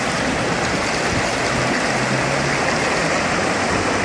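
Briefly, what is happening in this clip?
Shallow river water rushing over flat bedrock shelves and small rapids: a steady, even rush of running water.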